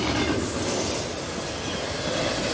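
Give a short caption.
Double-stack intermodal container cars of a freight train rolling steadily past: a continuous rumble of steel wheels on rail with the clickety-clack of wheels crossing rail joints.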